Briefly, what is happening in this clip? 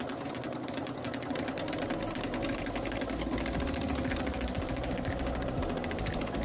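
Sewing machine stitching steadily at speed: a fast, even run of needle strokes while free-motion quilting, tacking down fused raw-edge applique pieces.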